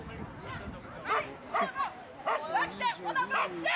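Australian Shepherd barking excitedly while running an agility course: a quick series of short, sharp barks starting about a second in, a few each second.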